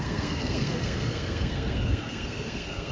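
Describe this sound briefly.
A radio-controlled model car driving: a motor whine over a steady rumbling noise.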